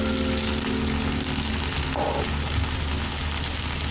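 Food sizzling in a frying pan on a gas hob while being stirred with a metal spatula, which clicks sharply against the pan a couple of times.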